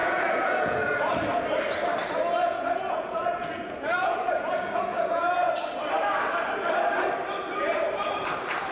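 Basketball being dribbled on a hardwood gym floor, the bounces sounding among players' and spectators' shouts that carry in the hall.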